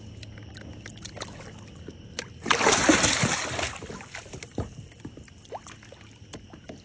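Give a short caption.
Channel catfish being released into the water.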